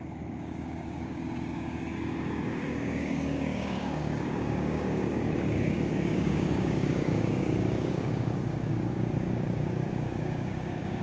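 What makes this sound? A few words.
engine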